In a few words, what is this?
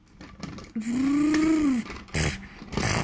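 child's voice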